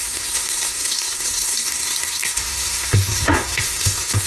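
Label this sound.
knife chopping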